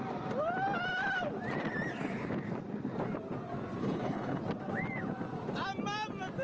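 Roller coaster riders screaming and yelling in several long cries that rise and fall in pitch. Under them is the noise of the moving mine-train coaster and wind on the microphone.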